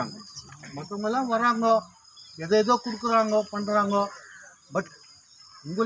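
A man's voice speaking in phrases with short pauses, over a steady high-pitched chirring of crickets.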